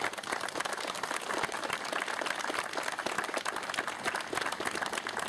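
A small crowd applauding, many hands clapping at once, breaking out right after a speech ends.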